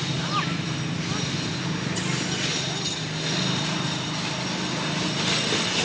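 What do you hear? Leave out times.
A steady low engine hum, like a motor running nearby, with a few short, faint high squeaks or chirps over it.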